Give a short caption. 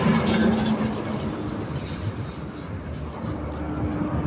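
Road vehicle noise beside a highway: a dense low rumble.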